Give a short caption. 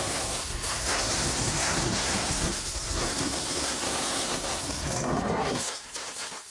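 Snowboard sliding and scraping over snow, with wind rushing over the camera microphone during the run.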